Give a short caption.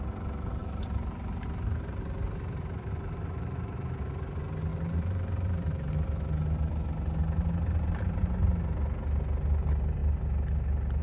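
Toyota 1KZ-TE 3.0-litre four-cylinder turbo diesel idling steadily, heard from inside the van's cabin.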